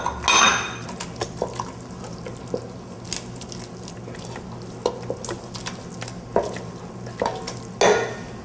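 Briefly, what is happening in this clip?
Wooden spoon stirring risotto in a stainless steel pot, with scattered knocks and clinks of cookware.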